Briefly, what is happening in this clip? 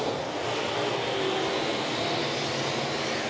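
A pack of modified street dirt-track race cars running hard around the oval. Several engines at high revs blend into one steady din whose pitches rise and fall slightly.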